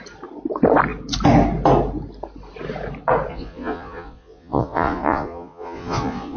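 Light, irregular clinks and taps of a drinking glass and dishes being handled at a kitchen counter, with small wet sipping sounds.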